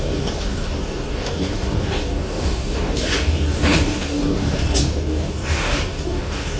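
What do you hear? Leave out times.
Tram running on its rails, heard from inside the passenger cabin: a steady low rumble with scattered clicks and knocks from the wheels on the track.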